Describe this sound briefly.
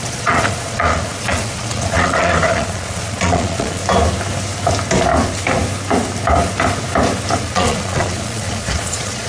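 A wooden spoon stirring frying onions with tomato paste and paprika in a stainless steel pan. It knocks and scrapes against the pan in quick, irregular strokes over the sizzle of the frying.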